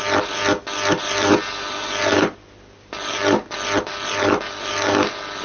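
High-voltage arc of a Jacob's ladder fed by a microwave oven transformer, buzzing loudly and harshly with a candle flame under the electrodes. The arc strikes at the bottom, climbs, then snaps off and re-strikes roughly every half second to second, with one brief silent pause about two and a half seconds in.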